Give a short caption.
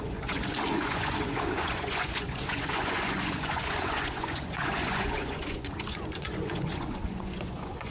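Shallow water splashing and sloshing as people wade in and push a small catamaran's hulls through it, with many short splashes over a steady wash of water noise.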